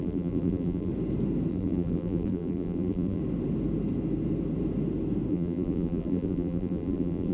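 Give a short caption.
Steady low rush of a Boeing 737-500's CFM56-3 turbofan engines and airflow, heard inside the cabin during the climb after takeoff.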